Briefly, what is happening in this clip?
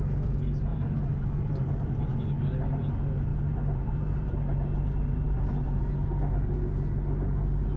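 Electric metro train running on an elevated track, heard from inside the car: a steady low drone with a faint motor whine that slides in pitch.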